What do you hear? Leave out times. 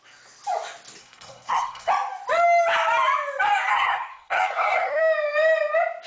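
Dachshund howling over and over, each howl sliding down in pitch, broken by sharp yips.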